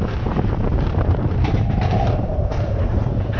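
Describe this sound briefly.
Matterhorn Bobsleds coaster car, an Arrow Dynamics bobsled, running along its tubular steel track: a loud, continuous rumble of wheels on rails, broken by many sharp knocks and jolts from a very rough ride.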